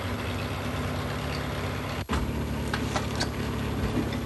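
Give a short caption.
Car engine idling steadily with a low hum.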